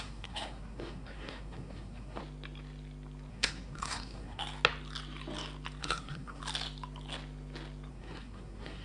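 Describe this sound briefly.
Close-miked biting and chewing of crisp, syrup-soaked jalebi: irregular crunches, some sharp and loud, between quieter chewing, over a steady low hum.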